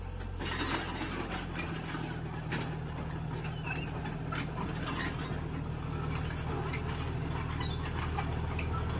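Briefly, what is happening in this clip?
Kobelco SK50UR excavator's diesel engine running under hydraulic load, its pitch stepping up and down several times as the boom and upper structure work. Scattered metal clanks and rattles come from the machine.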